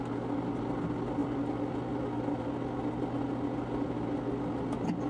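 A steady mechanical hum, like a motor running, holding an even pitch and level without change.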